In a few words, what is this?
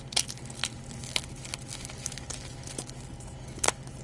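gym chalk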